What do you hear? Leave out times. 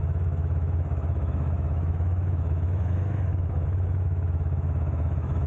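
Honda CL500's parallel-twin engine running at low, fairly steady revs while the motorcycle is ridden slowly, heard close from a camera mounted on the bike.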